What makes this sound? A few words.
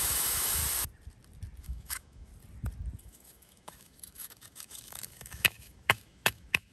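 water pouring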